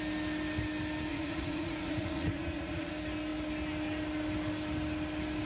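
Steady mechanical hum with a constant low tone, with a few faint ticks in the middle.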